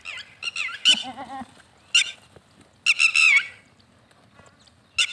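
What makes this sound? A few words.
bird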